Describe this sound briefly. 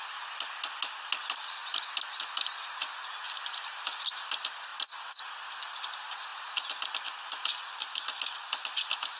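Great tit pecking at peanuts through a mesh feeder bag.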